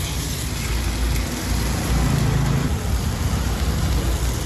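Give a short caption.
Oil and batter sizzling in a hot dimpled cast pastry pan over a steady low rumble.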